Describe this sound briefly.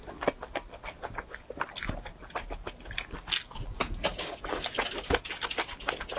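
Close-miked chewing and biting of pizza: a steady, irregular run of small crunches and mouth clicks from the crust and toppings being eaten.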